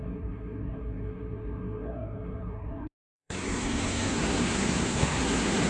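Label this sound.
pumped water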